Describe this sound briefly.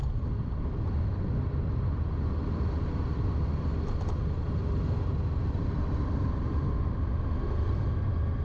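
Honda ST1300 motorcycle's V4 engine running at a steady cruising speed under a heavy low rumble.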